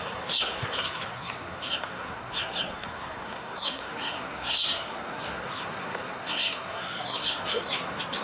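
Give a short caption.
Hens feeding.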